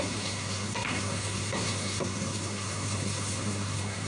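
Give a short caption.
Pork frying in a pan, sizzling.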